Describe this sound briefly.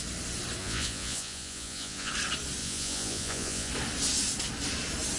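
Power cable extrusion line running: a steady low machine hum under a bright hiss.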